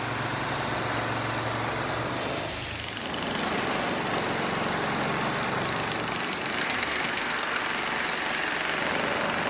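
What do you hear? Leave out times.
Corded electric demolition hammers chiselling into a cracked concrete floor slab: a loud, continuous hammering rattle.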